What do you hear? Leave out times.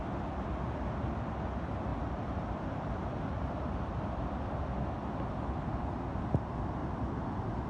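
Rushing water.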